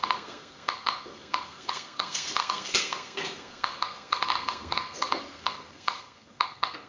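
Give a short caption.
SV-500 Geiger counter with an SBT-10 pancake probe clicking through its speaker.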